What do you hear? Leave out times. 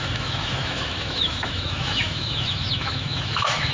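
Chickens calling, with many short, high, falling peeps throughout. A metal spoon clicks sharply against a ceramic bowl a couple of times.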